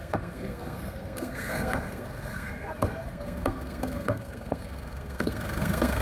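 A heavy fish-cutting knife chopping through mackerel tuna onto a wooden block. There are about nine sharp chops, spaced unevenly.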